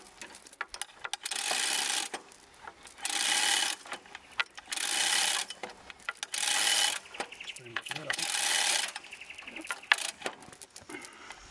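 A chain hoist's hand chain being hauled hand over hand, the chain rattling through the hoist in about six pulls, with sharp ratchet clicks between the pulls.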